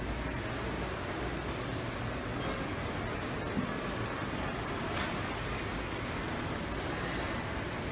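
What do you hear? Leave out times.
Steady background room noise, a low rumble with a hiss over it.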